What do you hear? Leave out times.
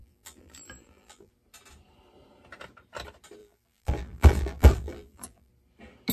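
Scattered clicks, taps and metal clinks of hand tools and parts being handled while a two-stroke chainsaw is taken apart.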